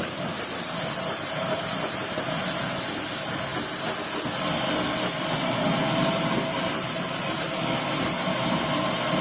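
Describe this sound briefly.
Canister vacuum cleaner running steadily, its hose nozzle being drawn through a dog's thick coat: a constant motor whine with a high, thin tone over the rush of suction.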